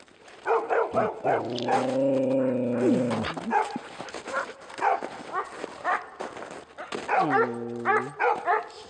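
Dogs barking repeatedly, with a long drawn-out call lasting about two seconds early in the stretch and a shorter rising-and-falling call near the end.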